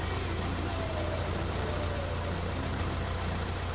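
Cessna 152's four-cylinder Lycoming piston engine and propeller running steadily, a continuous low drone heard from inside the cabin.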